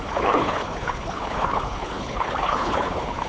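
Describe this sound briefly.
River water lapping and gurgling close to the microphone in irregular small splashes, over a steady low wind rumble.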